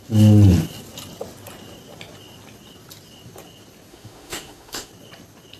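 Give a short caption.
A man eating with his hands: wet chewing and lip-smacking clicks.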